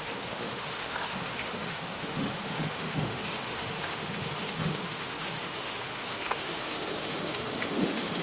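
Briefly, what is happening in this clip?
Heavy rain pouring steadily, with many close drops pattering and dripping off a porch roof eave.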